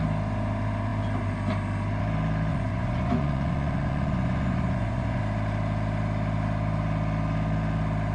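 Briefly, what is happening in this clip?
Kubota L35 backhoe's diesel engine running.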